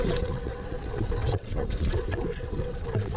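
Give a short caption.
Mountain bike riding down a dirt singletrack: wind rushing over the chest-mounted camera, tyres rolling over dirt and the bike clattering over bumps, with a humming tone that comes and goes.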